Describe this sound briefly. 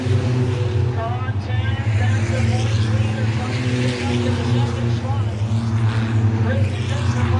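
A pack of short-track stock cars racing, their engines droning steadily. Cars pass close several times with rising and falling sweeps.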